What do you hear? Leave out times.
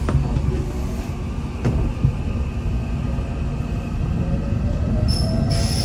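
Seoul Line 1 electric subway train heard from inside the car as it pulls away from the station.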